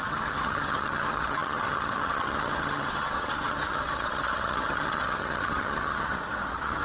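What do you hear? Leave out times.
Go-kart running steadily at racing pace.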